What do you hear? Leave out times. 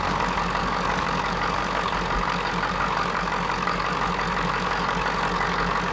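Ford 6.7 Powerstroke V8 turbo-diesel idling steadily.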